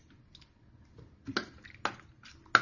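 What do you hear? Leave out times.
A hand mixing sliced onion, tomato and chilli in coconut milk in a bowl: irregular wet squelches and sharp clicks.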